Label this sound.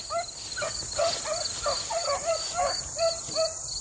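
hound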